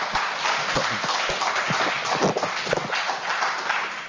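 Audience applauding: a dense patter of many hands clapping that stops abruptly near the end.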